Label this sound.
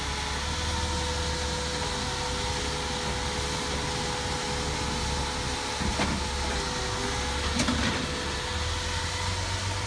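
garbage truck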